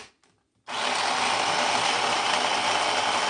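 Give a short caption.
Electric mini food chopper running steadily with a faint steady whine, grinding cooked chicken breast fine, after a few short clicks as its bowl is handled.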